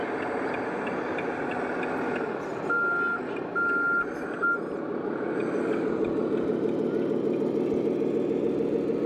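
Radio-controlled model truck's sound module giving three high reversing beeps about three seconds in, two of about half a second and a short third, over a steady diesel-engine sound that settles into an even drone in the second half.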